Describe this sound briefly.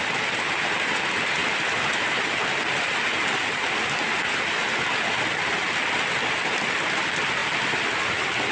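Heavy rain falling steadily on trees and open ground.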